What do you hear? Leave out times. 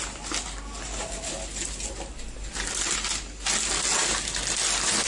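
Garlic cloves clattering against a stainless steel pot as they are scooped out by hand, and plastic sandwich bags rustling as they are opened and filled, in irregular bursts.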